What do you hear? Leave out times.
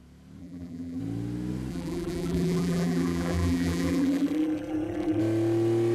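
Mercedes-Benz W212 E-Class engine revved through an Eisenmann aftermarket exhaust with the car standing still.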